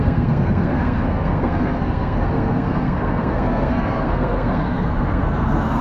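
Trenitalia Intercity passenger coaches passing close by: a loud, steady rumble and rush of steel wheels on the rails.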